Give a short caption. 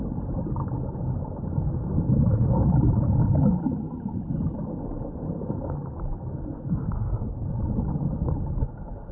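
Scuba breathing heard underwater: divers' regulators releasing exhaled bubbles that gurgle and rumble in swells.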